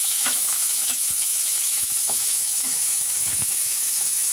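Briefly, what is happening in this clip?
Chopped onions sizzling in hot oil with mustard seeds, curry leaves and dried red chilli in a non-stick kadhai, stirred with a wooden spatula. The sizzle is a steady hiss with occasional light taps of the spatula.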